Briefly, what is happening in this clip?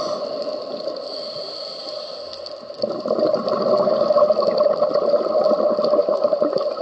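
Scuba diver breathing through a regulator underwater: a short hiss of inhalation.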